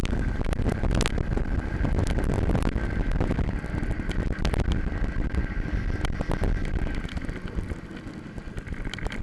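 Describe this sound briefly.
Minibike racing onboard: heavy wind buffeting on the bike-mounted microphone over the steady drone of the small racing engine at speed.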